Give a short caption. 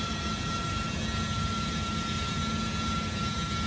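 Northwood TA125MT 3-axis CNC router running, its spindle giving a steady high whine over a low rumble.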